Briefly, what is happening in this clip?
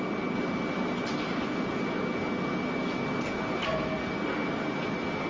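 Industrial twin-shaft shredder used for mincing meat, running with its interlocking cutter discs turning in an empty hopper. Steady loud mechanical noise with a constant high whine and a few sharp clicks.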